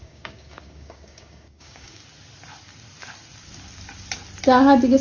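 Diced onions frying quietly in hot oil in a frying pan, stirred with a wooden spatula, with a few light scrapes and taps of the spatula; the sizzle grows slightly louder after about two seconds.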